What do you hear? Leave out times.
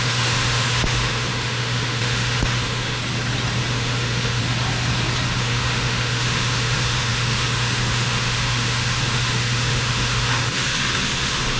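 Food sizzling in a frying pan.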